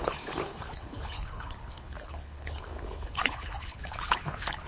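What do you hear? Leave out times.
Water splashing and sloshing in uneven bursts as a freshly caught fish is rinsed in the shallows at the river's edge, with wind rumbling on the microphone.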